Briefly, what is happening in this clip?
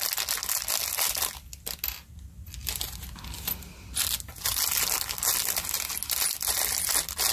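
Small clear plastic bag of teddy-bear safety eyes and noses crinkling and rustling as it is handled, on and off in bursts with short pauses.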